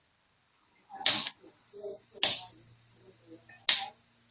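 Kitchen knife chopping through banana slices onto a plastic cutting board: three sharp clicks of the blade striking the board, a little over a second apart.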